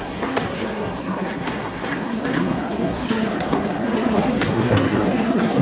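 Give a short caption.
Audience chatter filling the hall, with a piano on a wheeled platform rolling across the stage floor.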